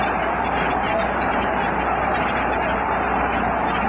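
Stadium crowd noise carried on an old radio broadcast recording: a steady crowd din with a thin, muffled sound and nothing above the middle range.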